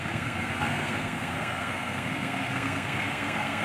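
Heavy truck engines running as trucks pass close by: a steady low engine rumble with road noise, growing a little louder near the end as a truck comes past.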